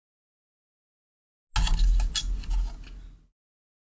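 A brief burst of handling noise on the workbench, starting a little under halfway in: a clatter of light clinks and knocks over a low rumble, lasting about a second and a half and then cutting off.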